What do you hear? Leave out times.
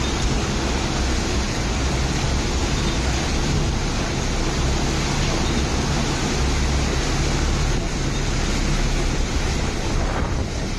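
Steady loud rushing of stormy wind on the phone's microphone over floodwater, with a low steady hum underneath.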